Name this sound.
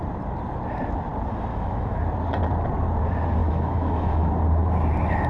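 traffic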